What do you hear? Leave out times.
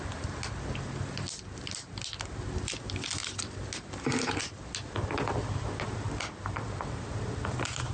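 Hands handling packing materials: crinkling plastic and foil bags and a bubble mailer being laid into a cardboard box, with many small taps and rustles and a few longer crinkles.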